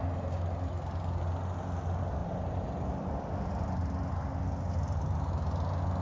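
A steady low machine hum, like an engine running at idle, with a wash of noise above it.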